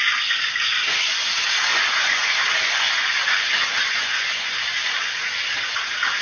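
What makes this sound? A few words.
frying oil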